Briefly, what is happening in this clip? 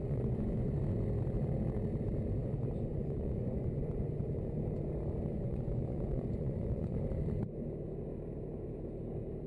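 Diamond DA40 light aircraft's piston engine and propeller running steadily, heard loud from inside the cockpit.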